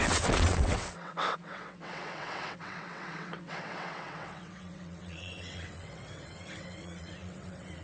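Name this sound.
soundtrack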